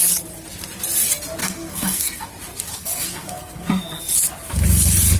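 Crisp tearing and snapping, a few separate times, as the fibrous outer sheaths of a banana stem are stripped and cut away against a boti blade. About four and a half seconds in, a loud engine with a low, rapid putter comes in and covers everything else.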